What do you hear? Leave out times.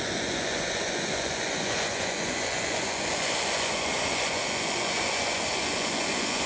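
Small 50 mm model jet turbine (13 N thrust) running on a test bench: a steady jet rush with a high whine.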